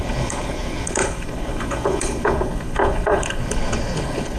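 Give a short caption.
Scattered light clicks and taps of hand tools and metal parts being handled while handlebars are fitted to a motorcycle's bar mount, irregular and without a steady rhythm.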